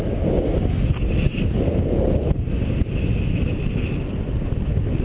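Wind from the paraglider's airspeed buffeting the microphone: a steady, loud low rumble.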